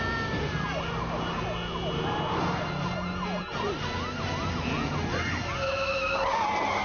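Fire engine sirens sounding in a rapid up-and-down yelp, a few sweeps a second, with a steadier siren tone near the end.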